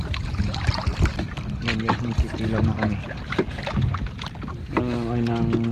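Wind rumbling on the microphone with scattered knocks and clicks, and a voice holding one long drawn-out call in the last second.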